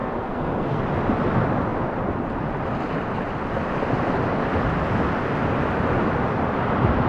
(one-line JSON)
{"title": "South West Beach, Notia Rodos, Griechenland - Rhodos, South-West Beach", "date": "2021-10-23 11:00:00", "description": "Mediterranean Sea on the beach at noontime. Only a slight breeze. The place is called Wave-Beach by the locals, due to the sea usually building up high waves on this side of the island. Not so on this day which made recording possible. Binaural recording. Artificial head microphone set up on the ground, about four meters away from the waterline using an umbrella as windshelter. Microphone facing north west .Recorded with a Sound Devices 702 field recorder and a modified Crown - SASS setup incorporating two Sennheiser mkh 20 microphones.", "latitude": "35.96", "longitude": "27.73", "timezone": "Europe/Athens"}